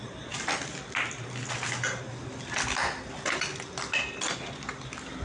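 Footsteps crunching and clinking over rubble and broken debris, an irregular run of sharp scrapes and knocks that begins about half a second in.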